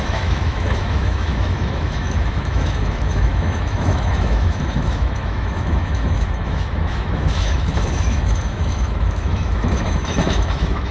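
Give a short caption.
Express passenger train running at about 130 km/h, heard from on board.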